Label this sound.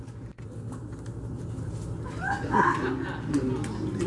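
people talking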